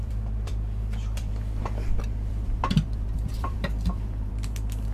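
Hard plastic card holders clicking and knocking as a thick trading card is handled and cased, with the sharpest knock about two seconds in. A steady low hum lies underneath.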